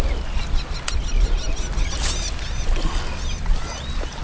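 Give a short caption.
Wind buffeting the microphone in a steady low rumble.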